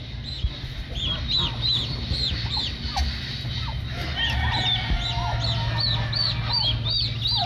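Newly hatched chicks peeping in the nest under a broody hen turkey: a string of short, high peeps, several a second.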